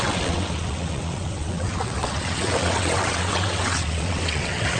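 Wind rumbling on the microphone over the wash of small waves in shallow water.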